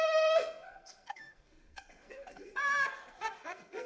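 A singer's voice holds one long, steady high note that cuts off just over half a second in, followed by scattered laughter and a short louder vocal outburst about three seconds in.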